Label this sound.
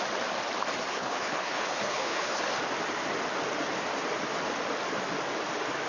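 stream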